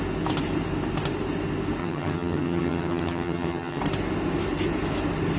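A handful of separate computer mouse clicks, about five spread over several seconds, over a faint steady low hum.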